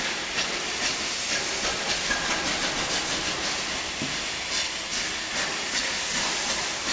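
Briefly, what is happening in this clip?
Bulleid Battle of Britain class 4-6-2 locomotive 34067 Tangmere getting under way, its exhaust beats coming over a steady hiss of steam from the open cylinder cocks.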